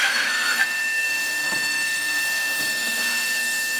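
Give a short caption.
Mobile band sawmill running, giving a steady high whine, with a couple of short knocks as the log is handled on the mill bed.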